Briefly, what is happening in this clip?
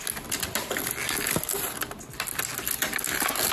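Clear plastic blister packaging crinkling and crackling as a toy figure is worked out of it by hand.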